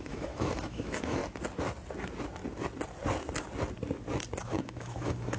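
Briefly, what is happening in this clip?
Crunching bites of hard, powdery frozen ice, mixed with a metal spoon scraping and digging through the ice in the bowl. The crunches come as many quick crackling clicks throughout.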